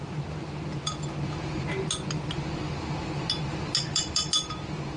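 Metal spoon clinking against the inside of a drinking glass while spreading chocolate spread on its walls: scattered ringing clinks, with a quick run of four near the end.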